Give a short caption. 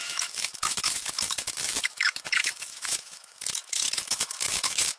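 Handling noise as stiff heliax-type coaxial cable is worked into 3D-printed plastic spacers and dragged on a tiled floor: a run of irregular short clicks, scrapes and rubs.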